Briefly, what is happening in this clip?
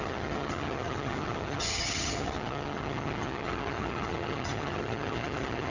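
An InterCity 125 HST train passing at speed, its coaches rolling by with a low drone and scattered clicks from the wheels.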